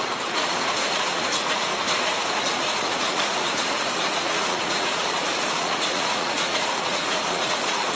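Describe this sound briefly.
Corrugated-board flexo printer slotter die-cutter folder-gluer running at production speed: a loud, steady, even mechanical din of the machine.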